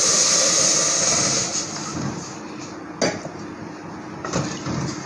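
Water poured from a steel pan into an aluminium pot of ghee-toasted cracked wheat and barley, a steady splashing pour that stops about one and a half seconds in. A sharp knock follows a little past the middle, then a few lighter taps.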